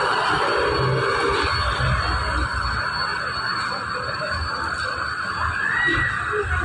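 Steady background ambience of an open-fronted food stall: an even noise with faint, scattered low thumps and no single sound standing out.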